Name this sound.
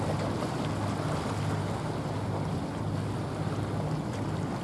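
ship engine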